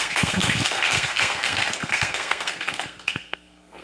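An audience applauding: a short round of many hands clapping that thins out and dies away about three and a half seconds in.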